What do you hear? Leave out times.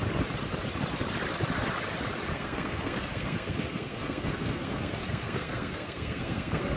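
Ocean surf breaking and washing up a sandy beach, with wind buffeting the microphone in a low rumble.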